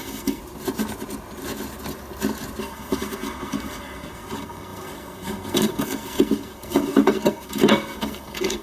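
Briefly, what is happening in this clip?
A 1/4-inch socket driver turning out the sheet-metal screws that hold a gas furnace's igniter bracket, with irregular metallic clicking and rattling.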